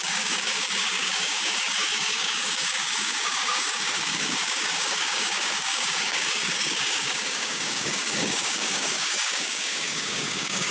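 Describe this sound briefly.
Horizontal band sawmill cutting through a large green ironwood log: a steady hiss of the band blade in the wood, with the saw's motors running.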